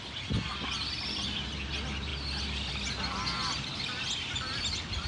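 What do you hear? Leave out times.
A chorus of many short, overlapping calls and chirps from a nesting colony of waterbirds (ibises, spoonbills and egrets), with a low steady rumble underneath.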